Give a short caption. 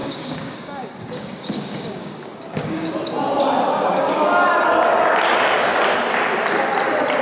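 Live basketball game sound in an echoing sports hall: a ball bouncing on the hardwood court now and then, under indistinct voices of players and people courtside calling out.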